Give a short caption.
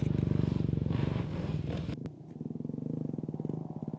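Enduro dirt bike engine revving up and down under load on a rocky hill climb.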